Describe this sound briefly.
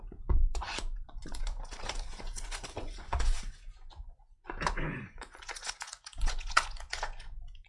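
Cardboard hobby box being opened and its foil-wrapped card packs lifted out and set down: an irregular run of light clicks, taps and rustles.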